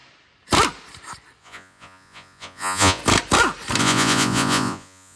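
Metal hand tools knocking against engine parts: one sharp knock, then a quick cluster of knocks, then about a second of rapid ratchet-wrench clicking as bolts are worked loose.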